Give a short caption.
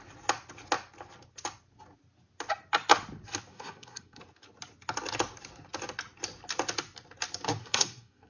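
Irregular small clicks and taps of a T10 screwdriver working screws out of the metal hard-drive brackets, with the screws and brackets set down on a hard surface.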